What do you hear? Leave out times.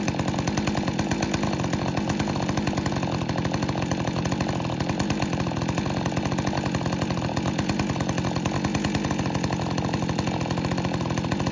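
Brand-new Perla Barb 62cc two-stroke chainsaw pull-started for the first time with the choke out: a string of starter-cord pulls.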